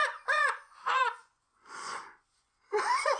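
A man laughing hard in high, wailing bursts, one run of them, a sharp breath in about one and a half seconds in, then another run.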